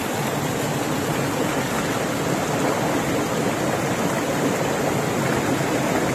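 Waterfall: falling water rushing with a steady, even noise.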